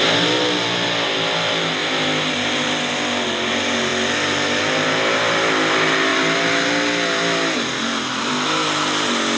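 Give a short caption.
Super modified two-wheel-drive pulling truck's engine running hard at full throttle under load. Its pitch wavers up and down as it pulls.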